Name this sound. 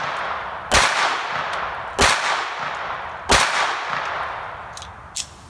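pistol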